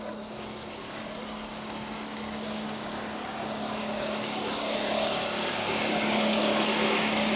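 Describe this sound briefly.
Radio-controlled scale truck-and-trailer rig hauling a 1/14 hydraulic excavator, its electric drive giving a steady mechanical hum with a whine.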